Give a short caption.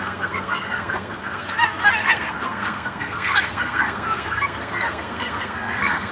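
A large flock of snow geese calling.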